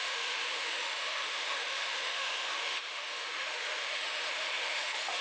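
Chopped vegetables and bacon frying in a pot, a steady sizzle as tomato goes in, with a few knocks of a wooden spoon near the end.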